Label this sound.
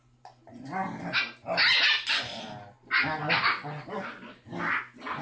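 puppy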